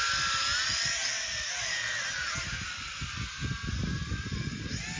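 Toy quadcopter's motors and propellers whining as it leaves the hand and climbs away, the pitch wavering up and down with throttle and getting slightly fainter. Gusty wind rumbles on the microphone underneath.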